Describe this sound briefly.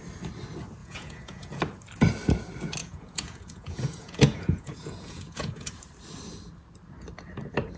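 A screwdriver backing out the mounting screws of wall switches, with the switches being handled: scattered small clicks, scrapes and light metallic taps.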